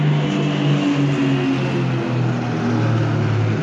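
A formation of small single-engine propeller planes flying over, their engines droning together, the pitch dropping steadily as they pass.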